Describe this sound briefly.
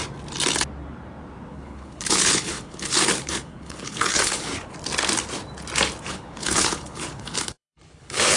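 Slime being squeezed, pressed and poked by hand, making repeated sticky popping and crackling, broken by two short gaps where the clips change.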